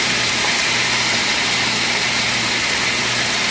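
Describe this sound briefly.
Chicken wings deep-frying in a large pot of hot oil: a steady, even sizzling hiss, with a faint low hum underneath.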